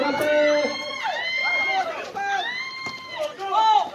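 Voices shouting and calling out during a basketball game in play: a run of short rising-and-falling cries and held calls.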